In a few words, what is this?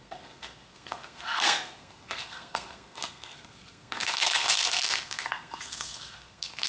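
packaging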